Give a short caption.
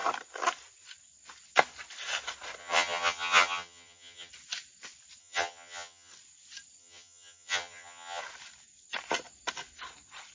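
Hand hoe working wet soil and mud.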